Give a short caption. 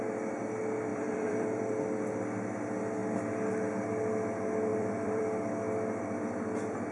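Steady machine hum, several held tones over a soft hiss, with a few faint clicks.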